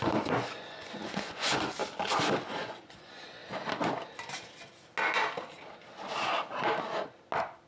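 A Panini Dominion card box handled on a tabletop: a string of knocks and scrapes as the box is slid out of its outer sleeve and set down, with the loudest knock and scrape about four and a half seconds in.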